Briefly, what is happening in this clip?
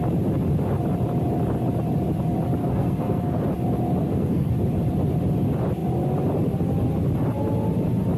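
Can-Am Renegade quad's V-twin engine running steadily under way, with wind noise on the microphone.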